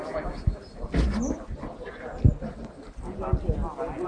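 Indistinct voices of people talking, broken by a few short, dull low knocks.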